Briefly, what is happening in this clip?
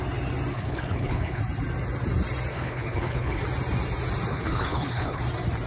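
Motorboat engine running: a low, steady drone.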